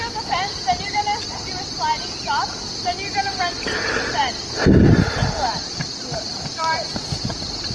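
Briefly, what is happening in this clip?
Hoofbeats of a loose horse trotting and cantering on grass.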